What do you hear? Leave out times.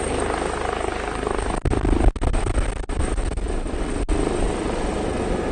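Airbus Helicopters H145 twin-turbine helicopter flying low and close: loud, steady rotor and turbine noise with a steady high whine.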